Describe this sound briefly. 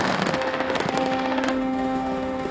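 Automatic weapon fire in long, rapid strings of cracks that run almost without a break.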